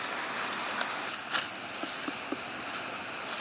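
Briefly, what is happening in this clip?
Insects droning with a steady high-pitched tone over a light hiss.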